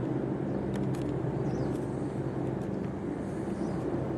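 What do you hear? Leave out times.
Airbus H175 twin-turbine helicopter hovering with its rotors and engines running steadily while it winches a casualty up.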